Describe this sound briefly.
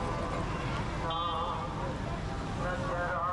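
Busy street ambience: people talking nearby over a steady low rumble of road traffic.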